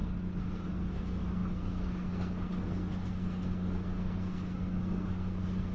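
Nippon Sharyo diesel multiple unit's diesel engine running steadily with a constant low hum, heard from inside the passenger car over the even rumble of the wheels on the track.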